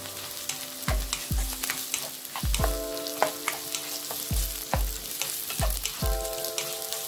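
Chopped onion, garlic and carrot sizzling in hot oil in a nonstick wok, stirred with a plastic spatula that scrapes and taps against the pan again and again.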